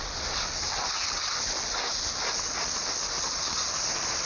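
Garden hose pistol-grip spray nozzle spraying water onto asphalt roof shingles: a steady, high hiss, rinsing F9 rust-remover residue off the roof.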